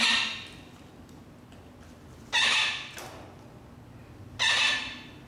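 Young red-breasted parakeets giving harsh squawks: three loud calls, each under a second, about two seconds apart.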